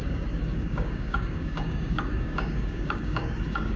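Honda S2000 differential ring gear rocked back and forth against its locked pinion to check backlash: a series of light metallic clicks, about two or three a second, beginning about a second in, as the gear teeth knock together at each end of their free play. A steady low hum runs underneath.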